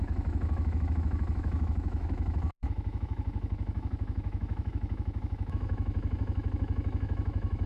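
BMW F650GS single-cylinder four-stroke engine running under way, a steady, evenly pulsing thump. There is a momentary break about two and a half seconds in.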